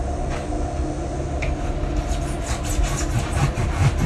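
Box cutter blade sawing through the wall of a styrofoam cooler: a squeaky scraping in short strokes, over a steady low hum.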